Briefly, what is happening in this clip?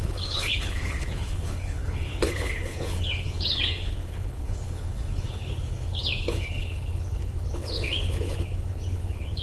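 Woodland birds calling in short chirps and whistles, with a frog calling close by. A steady low hum runs underneath.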